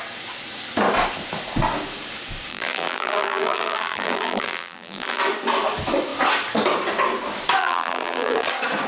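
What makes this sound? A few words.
knife and can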